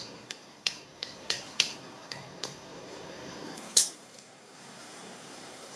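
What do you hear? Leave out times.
Crisp deep-fried wonton wrappers crackling and snapping as they are broken apart by hand.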